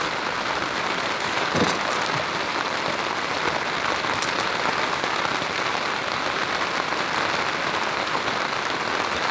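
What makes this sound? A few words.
rain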